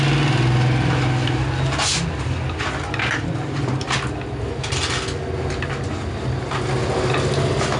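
Light metal clicks and knocks as the needle bar frame of a buttonholing machine is handled and fitted onto its pin, a few separate knocks with a small cluster near the end, over a low steady hum.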